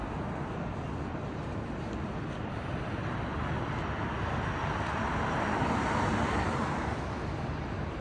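City street traffic: a steady rumble of vehicles, with one vehicle passing closer and louder about five and a half seconds in.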